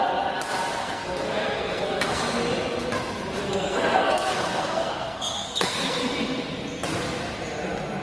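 Badminton rally in an echoing sports hall: sharp racket-on-shuttlecock hits every second or two, with voices calling across the hall.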